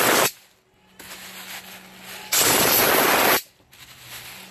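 Compressed air blasting from the blow nozzle of an air compressor's coiled hose: a short hissing burst right at the start, then a longer one of about a second around the middle.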